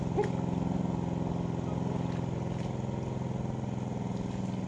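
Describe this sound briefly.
Small engine of a pond-draining water pump running steadily at constant speed.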